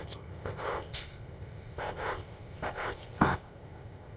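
A kitchen knife cutting raw chicken breast into small cubes on a wooden cutting board: about six uneven knocks of the blade on the board, with a short pause near the end.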